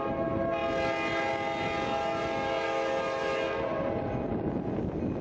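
Locomotive's Nathan Airchime K5LA air horn sounding one long blast of about four seconds. It is a chord of several steady tones that fills out just under a second in.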